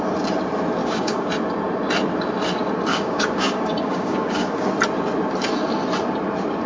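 Someone eating a salad: a fork picking and scraping in the bowl with small scattered clicks and crunches, over a steady background hum.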